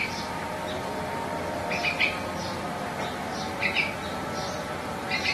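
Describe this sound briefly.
Javan myna chirping.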